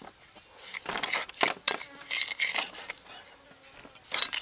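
Metal spoon clicking and scraping against a glass bowl while white seasoning granules are poured over fried tofu cubes and mixed in, in scattered irregular strokes.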